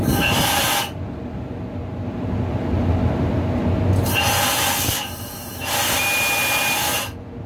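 Train's air brakes hissing in three bursts, the longest near the end, over the low rumble of the train running slowly into the station.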